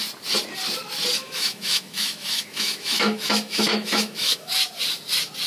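Brush bristles scrubbing back and forth over a cast iron wood stove's top plate while rust converter is brushed on, in quick even strokes about three a second. Two louder knocks come a little past halfway.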